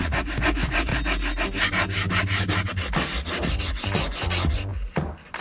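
Pencil scratching along the edge of an old seat base as it traces the outline onto an HDPE cutting board: a fast run of short scratchy strokes, pausing briefly near the end.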